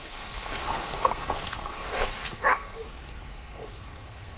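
Hunting dogs barking faintly, with several short, scattered barks.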